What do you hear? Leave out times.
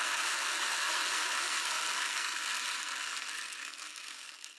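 Ocean drum tilted slowly back and forth, the small beads inside rolling across the drumhead in a soft wash like waves on a shore.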